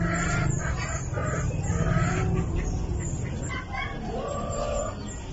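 Backyard birds calling: a high chirp repeated about three times a second, with shorter, lower calls among it. A low hum runs underneath and stops about halfway.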